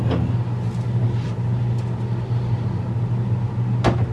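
Steady low hum, with a few faint knocks and a sharper knock about four seconds in as a flat-screen TV is handled on its stand.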